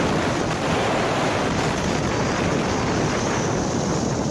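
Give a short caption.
Steady rush of wind buffeting the camera microphone on a moving motorbike.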